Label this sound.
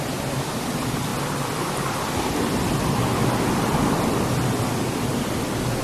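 rain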